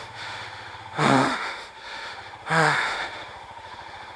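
Two loud, heavy gasping breaths from the rider with effort, about a second in and again near three seconds, over the Royal Enfield Himalayan's single-cylinder engine running underneath with an even pulse.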